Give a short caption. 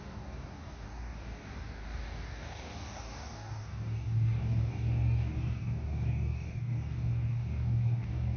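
Street traffic noise.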